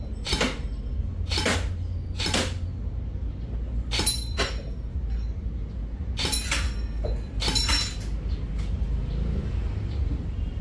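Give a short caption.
An airsoft rifle is fired in single shots while its scope is being zeroed.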